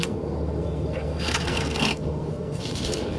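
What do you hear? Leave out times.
Small black pebbles clinking and rattling as they are sprinkled and pressed into the top of a ceramic mug planter, in a few short bursts.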